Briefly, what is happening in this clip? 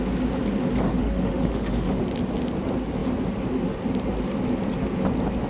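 Steady wind rushing and rumbling over a handlebar-mounted camera's microphone on a bicycle ridden at race speed, mixed with tyre and road noise.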